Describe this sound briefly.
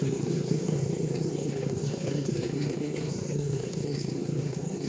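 A steady engine hum that fades slowly, under repeated short high chirps.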